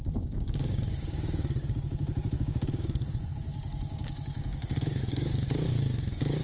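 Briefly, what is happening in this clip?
Single-cylinder four-stroke engine of a Bajaj Pulsar 180, rebored to 208 cc with a new aftermarket exhaust, running at idle and revved a few times, heard close to the silencer.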